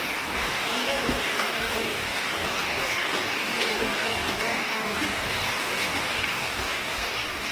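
Swimmer's arm strokes and kicks splashing through pool water, a steady wash of churning water, with faint voices in the background.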